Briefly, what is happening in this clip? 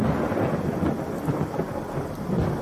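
Thunderstorm.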